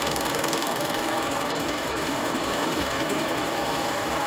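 Baby Lock Vibrant four-thread serger running steadily as it stitches along fabric, its knife trimming off the edge; the machine stops briefly near the end.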